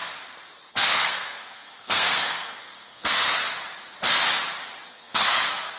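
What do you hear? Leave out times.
Tornado Tiger 52:40 airless paint sprayer pump cycling while the gun sprays epoxy floor paint.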